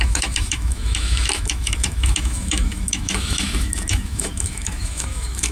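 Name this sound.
socket driver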